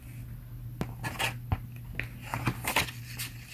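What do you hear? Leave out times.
A picture book's cover and pages being opened and turned by hand.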